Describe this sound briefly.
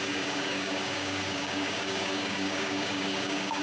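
A few light clicks and clatters of a spoon against a steel bowl while mashed potato and onion are mixed, over a steady low hum.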